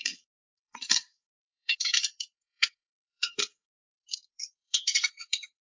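Metal bicycle parts, a chainring crankset, cranks and tubes, clinking and clanking as they are handled and set down on concrete: a quick string of about a dozen short metallic clinks with brief silences between.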